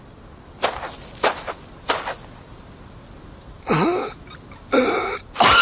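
A badly wounded man's pained vocal sounds: a few short, sharp breaths over near quiet, then strained, groaning gasps in the last two seconds, the loudest just at the end as he coughs up blood.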